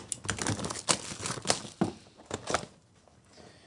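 Rustling and crinkling of card packaging as hands work an encased card out of a small cardboard box. The sound comes in irregular bursts for about three seconds, then stops.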